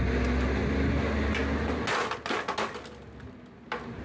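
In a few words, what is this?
sledgehammer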